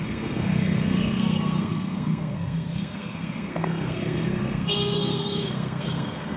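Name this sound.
road traffic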